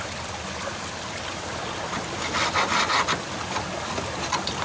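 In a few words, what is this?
hand saw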